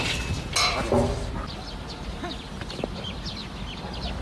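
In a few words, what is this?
crack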